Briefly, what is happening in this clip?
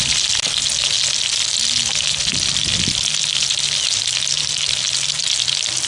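Grasshoppers deep-frying in bubbling oil in a steel wok, a steady crackling sizzle.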